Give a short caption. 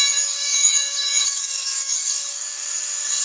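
High-speed electric grinder running with a steady high whine while sharpening the steel edge of a banjo hoe. Its pitch sags and recovers each time it is pressed against the metal, over a gritty grinding rasp.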